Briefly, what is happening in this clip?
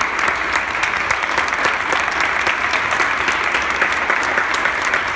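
Audience applauding steadily, a dense mass of many handclaps.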